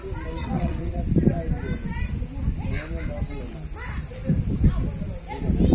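Children's voices chattering and calling out in a group, with a steady low rumble underneath.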